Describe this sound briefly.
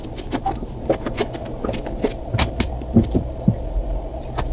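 Wooden spoon stirring a thick homemade soap mixture in a metal pot: faint, irregular clicks and scrapes of the spoon against the pot over a low steady hum.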